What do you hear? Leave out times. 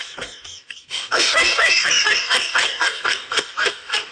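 High-pitched laughter in rapid, even pulses.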